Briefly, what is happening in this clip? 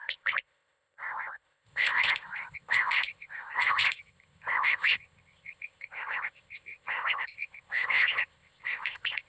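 Common quail calling.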